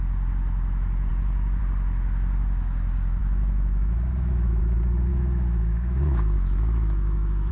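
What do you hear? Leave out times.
Mercedes-Benz SLS AMG Roadster's 6.2-litre naturally aspirated V8 idling steadily.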